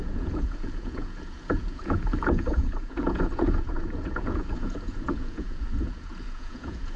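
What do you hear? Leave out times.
Uneven low rumble of wind and water around a small fishing boat on a river, with scattered knocks and clunks.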